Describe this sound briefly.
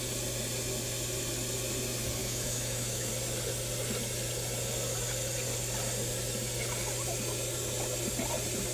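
Kitchen tap running into a stainless steel sink while glassware is scrubbed and rinsed by hand.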